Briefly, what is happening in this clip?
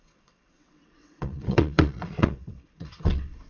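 Handling knocks on a hollow plastic kayak deck.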